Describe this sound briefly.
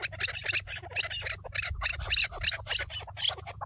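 Chukar partridges calling.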